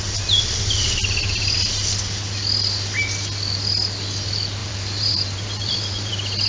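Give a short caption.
Bushveld ambience: an insect chirping steadily at an even rhythm, with several descending bird whistles now and then.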